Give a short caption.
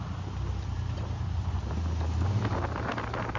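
Pickup truck driving on a dirt road: gritty tyre and gravel noise with wind over a low engine rumble.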